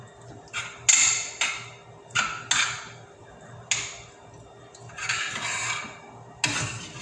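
Metal spoon clanking and scraping against a frying pan of cooked ground beef as it is scooped out: a string of sharp clanks with a longer scrape about five seconds in.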